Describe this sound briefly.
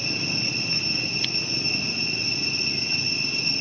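Continuous high-pitched insect chorus holding one steady pitch, over a low, even rumble.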